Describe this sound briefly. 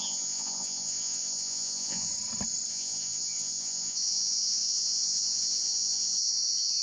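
A chorus of insects.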